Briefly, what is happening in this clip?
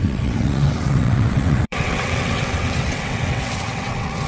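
Combine harvester running steadily as it works the corn field, with wind on the microphone.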